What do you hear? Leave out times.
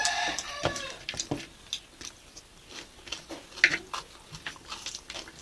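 Close chewing and small mouth and finger clicks from eating rice and curry by hand.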